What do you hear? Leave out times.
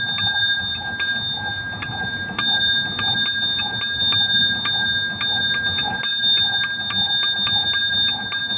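Small bronze bell being rung.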